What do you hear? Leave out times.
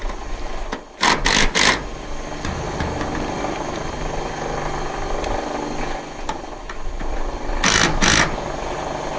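Cordless drill driving screws into corrugated steel roof sheeting.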